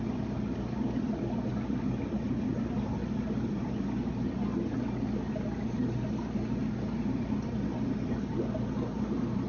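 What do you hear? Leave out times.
Aquarium filter running: a steady low hum with a faint rush of moving water.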